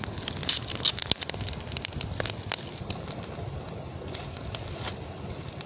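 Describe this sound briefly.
Small wood cooking fire crackling under a steady low rumble of wind on the microphone.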